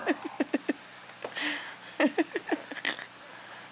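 Dog whining and yipping in excitement, eager for its turn at the jump: a quick run of short high cries in the first second and another a little after two seconds.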